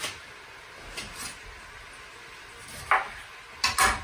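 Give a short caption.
Sharp knocks and clacks of kitchen utensils handled on a countertop.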